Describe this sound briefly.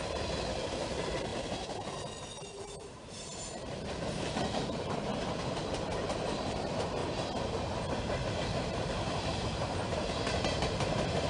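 Freight cars of a fast Norfolk Southern mixed freight rolling past at speed: steel wheels rumbling and clicking on the rails.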